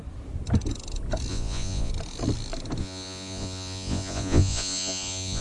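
A kayak moving across calm sea, with water lapping and splashing against the hull, scattered short knocks and an uneven low rumble. A steady hiss joins in high up after about a second and a half.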